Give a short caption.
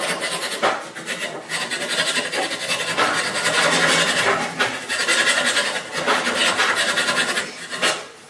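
Broach saw rasping back and forth in a drilled tang slot in an ironwood handle block, rapid short strokes scraping out the wood between the holes.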